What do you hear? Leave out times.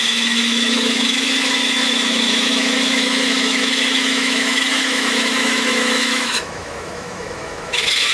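Turning tool cutting into a spinning monkey pod bowl blank on a wood lathe.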